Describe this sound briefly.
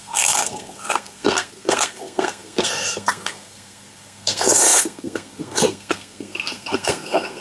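Cutlery clinking and scraping on a dish, mixed with chewing, as someone eats a noodle salad. The clatters come irregularly and often.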